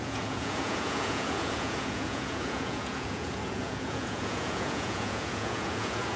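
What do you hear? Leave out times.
Steady beach ambience: an even wash of noise from the open air and shallow water, with a faint low hum underneath.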